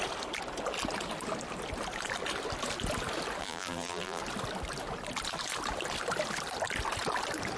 Soundscapes > Nature
Sea waves crashing against rocks. Recorded near water with a Zoom H1 essential.